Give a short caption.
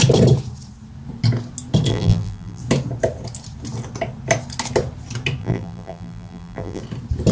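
Pliers clicking and scraping on the thin welded aluminium seal of a Seagate Barracuda Pro helium hard drive as the seal is peeled off the cover: irregular metallic clicks and clinks.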